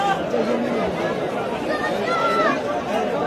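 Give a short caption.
Crowd chatter: many voices talking at once, none standing out.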